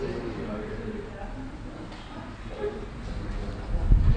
basel, schönaustrasse, hotel, foyer
hotel foyer morgens in der auscheckzeit, internationales publikum, schritte, rollkoffer, mobiltelephone, computerpiepsen
soundmap international
social ambiences/ listen to the people - in & outdoor nearfield recordings